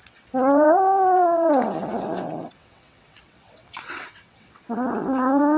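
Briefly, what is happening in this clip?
A cat yowling.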